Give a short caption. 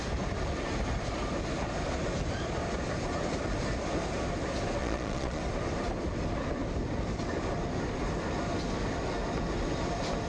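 A slow-moving train heard from on board: a steady, loud rumble of wheels on the track.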